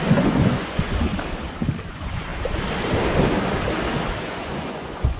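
Gusts of wind buffeting the microphone over sea water washing, easing off toward the end.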